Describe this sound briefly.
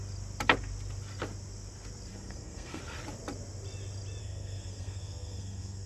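Crickets chirring steadily.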